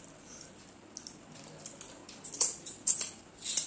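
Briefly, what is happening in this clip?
Close-up eating sounds of chicken curry and rice eaten by hand: about six short smacks and clicks of chewing and the mouth, spaced irregularly.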